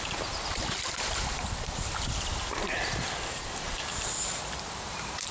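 A hooked carp splashing at the surface of the lake water as it is played in close, with a few sharp splashes near the end over a steady low rumble.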